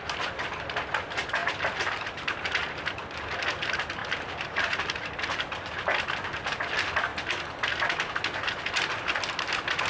Parque das Nações, Lisboa, Portugal - Flags on the wind - Flags on the wind
Flapping flags on the wind. Recorded with a AT BP4025 stereo XY mic into a SD mixpre6.